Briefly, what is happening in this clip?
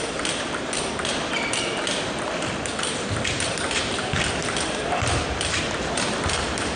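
Table tennis balls clicking off bats and tables, irregular and overlapping from play on several tables.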